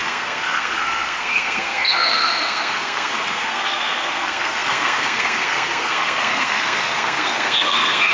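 Kibune River flowing: a steady, soft rush of water, with a few faint short high notes scattered through it.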